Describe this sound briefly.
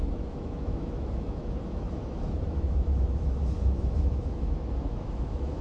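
Hong Kong LRT Phase 5 light rail car running, heard from inside the passenger cabin. A steady low rumble from the wheels on the rails rises and falls a little, with a constant hum held on one pitch underneath.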